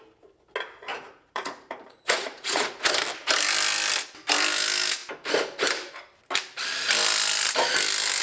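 A power tool running down bolts, first in short bursts, then in longer runs of about a second each from about three and a half seconds in.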